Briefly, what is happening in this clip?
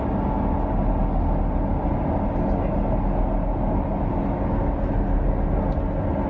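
Passenger train running at speed, heard from inside the carriage: a steady rumble of wheels and track with a constant hum over it.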